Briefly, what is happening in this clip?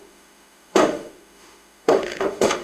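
Five sharp knocks, each with a short ringing tail.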